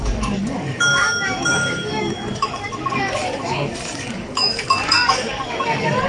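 Sheep bleating, with the metal bell hung on a sheep's neck clinking and ringing several times as the animal moves its head.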